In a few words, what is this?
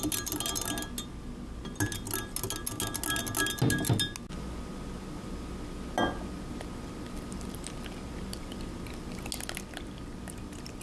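whisk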